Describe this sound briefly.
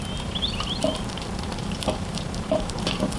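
Fatty diced meat frying in suet in a saç pan, sizzling faintly with irregular small pops and clicks as it is stirred.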